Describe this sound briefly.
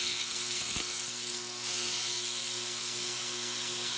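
Belt sander running with a steady motor hum while the edges of small eighth-inch 304 stainless steel parts are ground against its 24-grit belt, taking off plasma dross. The grinding hiss swells in repeated passes.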